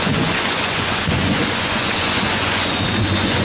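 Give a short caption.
Heavy monsoon rain pouring steadily.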